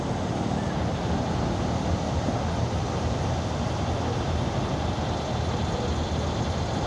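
Excursion train rolling across a bridge: a steady rumble of wheels and cars on the rails.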